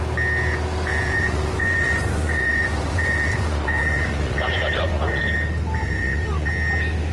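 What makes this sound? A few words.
backup alarm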